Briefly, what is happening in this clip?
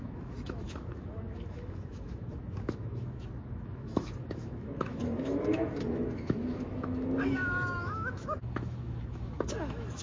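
Doubles tennis in play.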